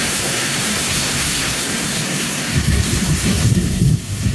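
Torrential hurricane rain pouring down as a loud, steady hiss. Nearly three seconds in, a strong gust of wind sets in and buffets the microphone with a heavy low rumble.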